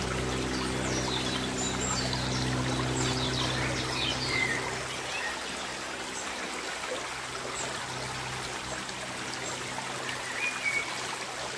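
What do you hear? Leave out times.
Shallow creek running over rocks, a steady rushing trickle, with a few short bird chirps scattered through.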